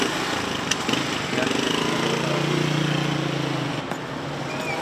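Street traffic noise, with a passing motor vehicle's engine hum growing louder about one and a half seconds in and fading again near four seconds.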